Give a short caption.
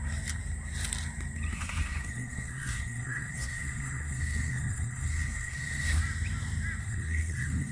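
Footsteps and phone handling while walking across a lawn: scattered soft thumps and clicks over outdoor ambience. A steady high-pitched tone runs underneath, with a few faint bird calls.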